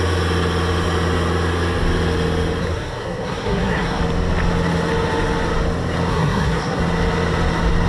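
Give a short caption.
Kubota DC-70 combine harvester's diesel engine running steadily under working load, with machinery noise.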